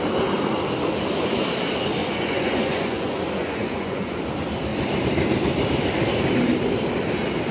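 Passenger coaches of a train passing close by: a steady loud rumble and clatter of steel wheels running over the rails.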